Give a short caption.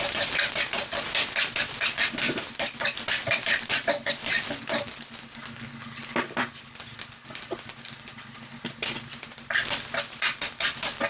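Metal spatula scraping and clicking against a metal wok while onions and garlic are stirred in the pan.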